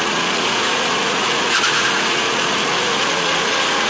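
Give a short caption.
Onboard sound of a Tamiya Wild Willy 2 RC truck driving on pavement: the electric motor and gears whine steadily over tyre and wind noise.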